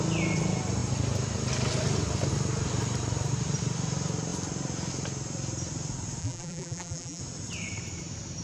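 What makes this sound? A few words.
motor vehicle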